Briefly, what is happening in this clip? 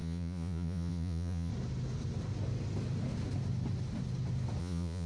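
CSX double-stack intermodal freight train rolling past at speed: a steady low rumble of wheels on rail that grows slowly louder.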